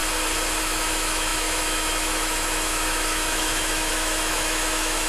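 Electric hand mixer running steadily on speed 2, its beaters whisking eggs in a glass bowl to beat them until they double in volume.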